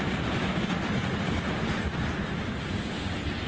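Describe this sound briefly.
A long freight train of tank cars and hopper wagons rolling past close by: a loud, steady noise of steel wheels running on the rails that keeps on without a break as wagon after wagon goes by.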